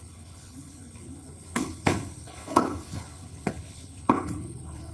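Knife chopping raw chicken on a wooden log chopping block: five or six sharp chops starting a little under two seconds in, roughly one every half second.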